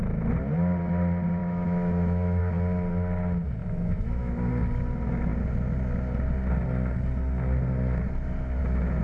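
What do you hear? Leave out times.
Yamaha WaveRunner jet ski engine running at speed over choppy water.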